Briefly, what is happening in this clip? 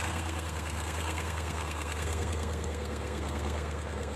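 YaMZ-238 V8 diesel engine being started on fuel fed from a jerrycan after hand-priming.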